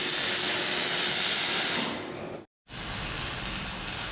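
MIG welder arc, a steady crackling hiss, fading out about two seconds in; after a brief silence a second stretch of welding starts.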